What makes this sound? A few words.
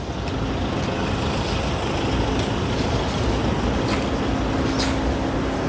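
bus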